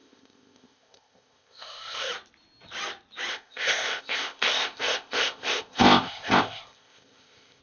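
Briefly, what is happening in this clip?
Cordless drill driving a screw into a wooden board.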